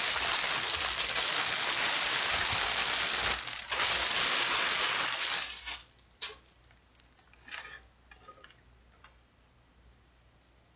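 Plastic packaging crinkling and rustling as it is handled for about six seconds, stopping abruptly, followed by a few light clicks and taps.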